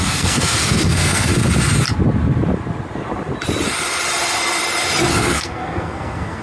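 Cordless drill boring pilot holes into an RV's fiberglass rear shell, run in two bursts of about two seconds each; the first burst is louder and heavier.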